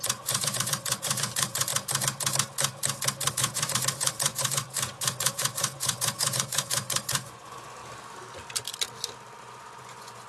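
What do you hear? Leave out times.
Automatic dog tag embossing machine stamping characters into stainless steel tags: a rapid, typewriter-like run of sharp strikes over a steady motor hum. The stamping comes in two long runs separated by a short lull.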